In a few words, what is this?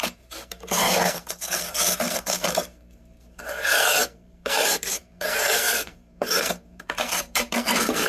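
frost scraping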